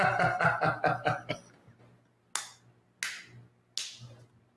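A man laughing hard in a rapid run of laughs that dies away in the first second and a half, then three sharp slaps or claps about two-thirds of a second apart as he doubles over.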